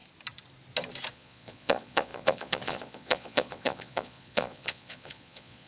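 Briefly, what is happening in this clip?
Repeated knocks of a hand tool striking wood. They are irregular and dense, some ringing, for about the first two-thirds.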